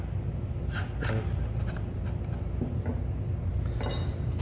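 Handling noise from a die-cast aluminum light back box and its metal mounting brackets being picked up and set down: a few soft knocks, then a brief scraping rattle near the end, over a steady low hum.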